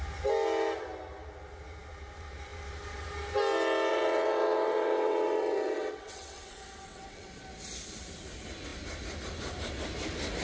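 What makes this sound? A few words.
freight train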